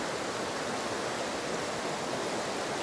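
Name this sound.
stream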